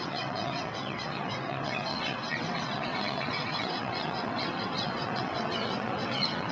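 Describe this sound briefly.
Birds chirping.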